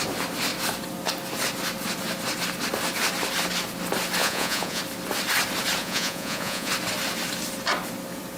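Hands rolling pretzel dough into a long rope on a wooden board: faint, soft rubbing with a few light taps against the board.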